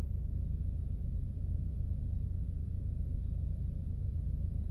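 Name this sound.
rumble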